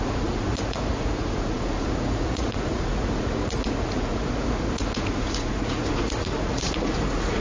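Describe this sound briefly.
Switch of a Lumapower Signature GX flashlight clicked several times, each a quick double click of press and release, as the light is turned on and stepped through its brightness levels.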